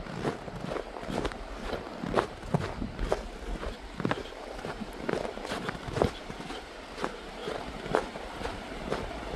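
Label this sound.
footsteps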